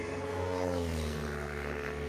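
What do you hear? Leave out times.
Sport motorcycle at high revs flying past.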